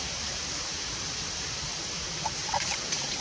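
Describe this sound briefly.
Steady high-pitched outdoor hiss.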